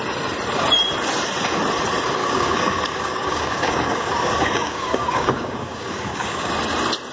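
Automated side-loader garbage truck running, with its diesel engine and hydraulic lift arm working as it grabs a wheeled trash cart, raises it over the hopper to empty it, and lowers it back down. The steady machine noise drops off suddenly near the end.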